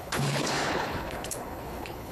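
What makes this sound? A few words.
revolver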